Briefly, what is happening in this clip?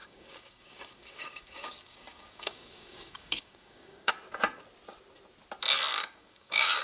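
Socket ratchet clicking in short runs of strokes as nuts are run down onto oil cooler cover studs, with small metal clinks of tools and parts between the runs.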